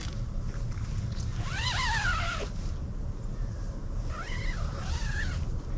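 Two drawn-out animal calls, each rising and then falling in pitch, about two seconds in and again near the end, over a steady low rumble.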